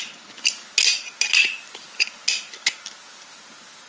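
Sharp metallic clicks and clinks of an adjustable wrench and tongue-and-groove pliers gripping and turning a brass fitting in a black malleable iron tee, about a dozen at irregular intervals, stopping about three seconds in.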